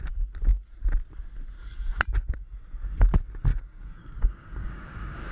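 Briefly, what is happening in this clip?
A pony galloping, heard through a camera worn by the rider: a fast, rhythmic low thudding of hoofbeats and the camera jolting, with sharp knocks and clicks throughout.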